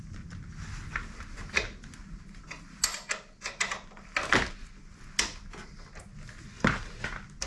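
Metal hand tools clicking and knocking on a motorcycle's rear shock absorber mounting bolts as an Allen key and a spanner work them loose, several separate clinks over a few seconds.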